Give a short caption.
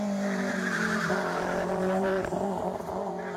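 Rally car engine at high revs.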